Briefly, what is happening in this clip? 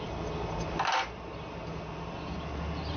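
Red plastic engine shroud of a Toro Recycler lawnmower being handled and fitted back over the Tecumseh engine's recoil starter: scattered plastic clicks and knocks.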